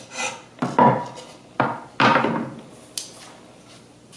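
Plywood boards knocked and set down against each other and on a wooden shelf top: a few sharp wooden knocks, the loudest about one second and two seconds in, with light scraping handling between them.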